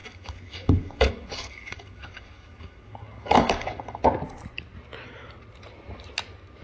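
Hands handling a plastic clamshell blister pack and a bubble-wrapped flip phone: soft plastic crinkling with a few scattered sharp clicks and knocks. Two knocks come about half a second in and the loudest click near the middle.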